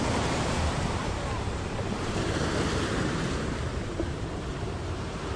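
Ocean surf: waves breaking and washing up a sandy beach, a steady rushing hiss that eases slightly near the end.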